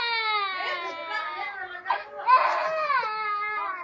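A toddler crying in two long wails, each sliding down in pitch, the second starting about halfway through.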